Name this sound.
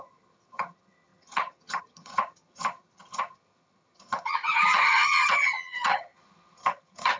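knife chopping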